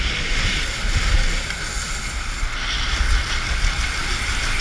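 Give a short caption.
Skis running on firm, slightly crusty groomed snow.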